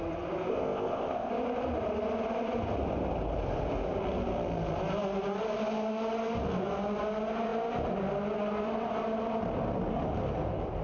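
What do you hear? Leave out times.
World Rally Car engine accelerating hard, its pitch climbing again and again as it shifts up through the gears.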